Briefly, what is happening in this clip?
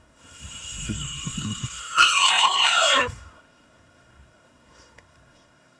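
Elk bugle.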